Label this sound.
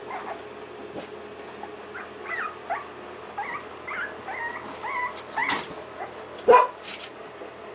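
puppy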